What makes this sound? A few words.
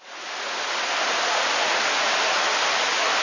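fountain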